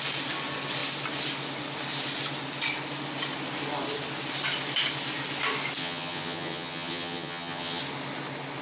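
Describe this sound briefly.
Food sizzling on a teppanyaki iron griddle, with metal spatulas clicking and scraping against the plate at irregular moments over a steady low hum.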